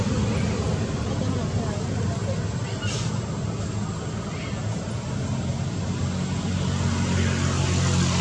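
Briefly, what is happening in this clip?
Motor vehicle engines and road noise.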